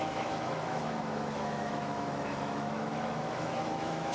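Detroit Diesel 6V71N two-stroke diesel engine of a 1980 GM New Look bus running under way, heard from inside the cabin, its pitch rising slightly about three seconds in. A steady hiss comes in suddenly about four seconds in.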